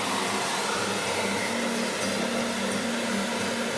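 Handheld hair dryer blowing steadily, drying a wet watercolour painting.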